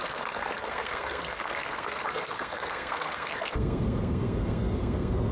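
Shallow stream trickling and babbling over rocks. About four seconds in, it cuts suddenly to the steady low rumble of a jet airliner's cabin in flight.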